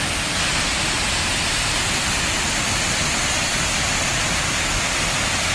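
Brown flash-flood water pouring over rock ledges and rushing down a gorge: a steady, unbroken rush of falling and churning water.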